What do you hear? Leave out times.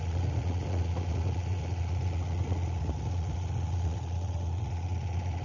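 Diesel engine of a wooden abra water taxi running steadily under way, a deep, even drone.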